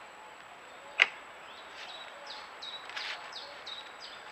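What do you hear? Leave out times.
Roe deer moving over dry leaf litter and twigs.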